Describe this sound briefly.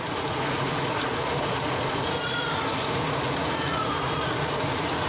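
Steady hiss and hum of a gas burner heating a pot of soup.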